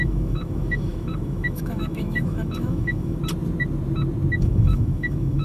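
Car road rumble heard from inside the cabin while driving, with the turn-signal indicator ticking steadily about three times every two seconds.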